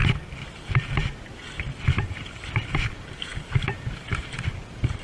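A series of irregular thumps and scuffs, about one or two a second, from an angler moving on foot with a camera strapped to his chest.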